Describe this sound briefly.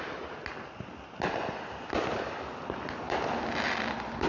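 Aerial fireworks bursting overhead: about eight sharp bangs at irregular intervals, each trailing off into crackle and echo.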